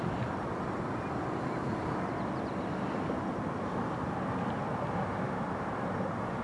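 Steady low outdoor rumble with no distinct source, and a single sharp click near the end.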